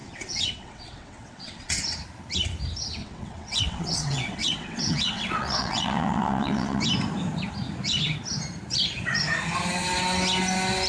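Small birds chirping: many short, high chirps in quick succession. Near the end a steady droning tone with several overtones comes in.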